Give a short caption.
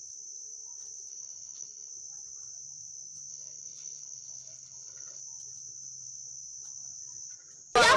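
Crickets trilling in one steady, unbroken high-pitched note, with faint scattered clicks and rustles beneath.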